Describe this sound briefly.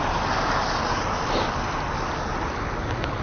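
Steady rush of wind and wet-road noise from a bicycle ride in the rain, with motor traffic passing on the wet road.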